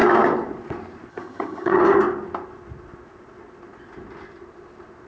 Yves Brunaud, Toulouse, France - metalic vibration 04
metal palisade moving by the action of the wind
ZOOM H4n